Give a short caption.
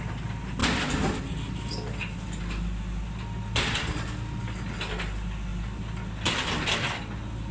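Hydraulic crawler excavator's engine running steadily while its bucket teeth ram down on an old steel-reinforced concrete wall.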